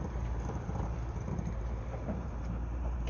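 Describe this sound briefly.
Diesel engines of Tata Hitachi crawler excavators running steadily, a low continuous hum.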